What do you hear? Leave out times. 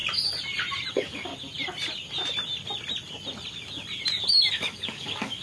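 A flock of young chickens clucking and peeping continuously while they peck at feed, with many short sharp taps mixed in.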